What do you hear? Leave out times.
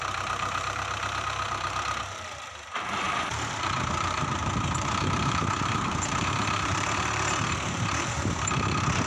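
Belarus 510 tractor's diesel engine running steadily as its front loader works.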